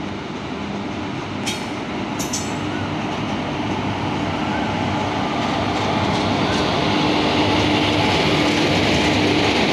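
WAP-4 electric locomotive hauling a passenger train out of the station, its steady hum and wheel rumble growing louder as it draws level and passes. Two sharp metallic clicks come about one and two seconds in.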